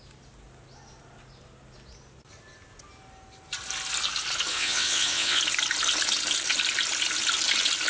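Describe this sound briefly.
Pork belly frying in a wok of hot oil.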